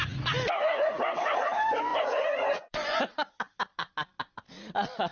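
A dog whining with a wavering pitch, then, after a sudden cut about two and a half seconds in, a fast run of short yips, about four a second.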